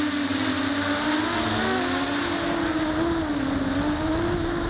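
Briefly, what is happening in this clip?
Brushless motors and 5-inch propellers of an FPV racing quadcopter whining, heard from on board, the pitch rising and falling with the throttle. Several times the throttle is cut briefly and the whine drops away before it comes back.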